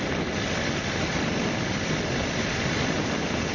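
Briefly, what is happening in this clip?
Steady road and wind noise from a vehicle on the move.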